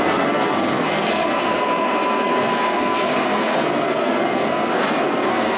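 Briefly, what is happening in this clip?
Kawasaki R188 subway car running at speed through a tunnel, heard from inside the car: a loud, steady rumble of wheels on rail with a steady high whine.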